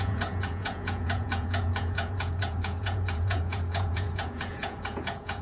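A toaster oven's mechanical wind-up timer ticking steadily, about five ticks a second, just set to 10 minutes and counting down, with a low steady hum underneath.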